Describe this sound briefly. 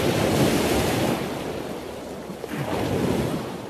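Ocean waves washing in.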